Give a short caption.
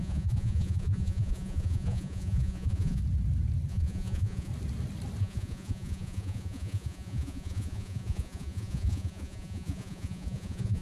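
Steady rain falling on wet ground and puddles.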